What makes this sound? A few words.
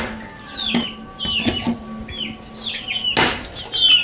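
axe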